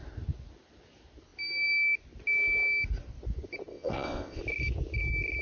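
Handheld metal-detector pinpointer beeping over buried metal: two half-second beeps about two seconds in, a short blip, then a near-continuous beep from about five seconds in as the probe closes on the target. A brief scraping noise comes about four seconds in.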